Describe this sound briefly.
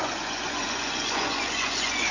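Automated side-loader garbage truck running at the curb, its engine idling under a steady mechanical din as the hydraulic side arm lifts a wheeled trash bin and tips it into the hopper.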